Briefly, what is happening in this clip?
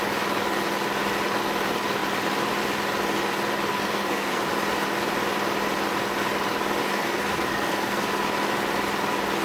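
Air compressor running steadily, a constant hum and whine under a loud hiss.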